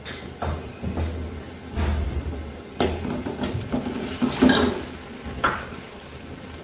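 A steel spoon stirring chopped onions and ginger-garlic paste in a metal pot, with several sharp clinks and scrapes of the spoon against the pot over a faint sizzle of frying oil. The loudest cluster of clinks and scrapes comes about four and a half seconds in.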